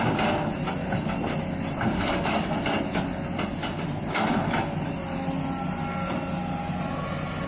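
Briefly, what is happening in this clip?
Sany crawler excavator's diesel engine running steadily under hydraulic load while loading earth into a dump truck.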